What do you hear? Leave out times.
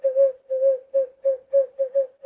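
Ocarina being played: one held note.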